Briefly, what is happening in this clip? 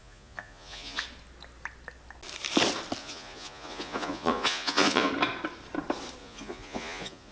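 Pincers working nails out of a cowboy boot's heel and the worn leather outsole being pried and torn away from the welt.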